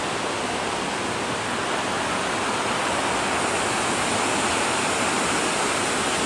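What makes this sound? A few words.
waterfall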